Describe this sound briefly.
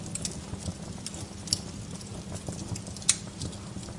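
Wood fire crackling: faint, irregular sharp pops and snaps over a low steady rumble.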